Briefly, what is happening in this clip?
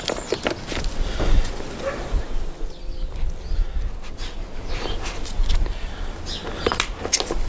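Rustling and clicking of a waterproof Ortlieb frame bag's fabric, straps and plastic fasteners being handled and fastened around a bicycle's top tube.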